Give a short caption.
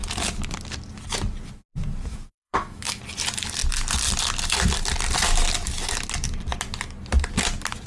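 Trading card pack wrappers being torn open and crinkled by hand, in irregular bursts of tearing and crackling.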